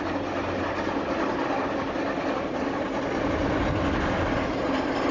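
Rocky Mountain Construction hybrid roller coaster's chain lift hill clicking fast and steadily as the test train is pulled up it.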